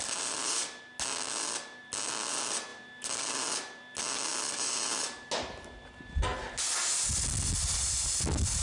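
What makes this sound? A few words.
MIG welder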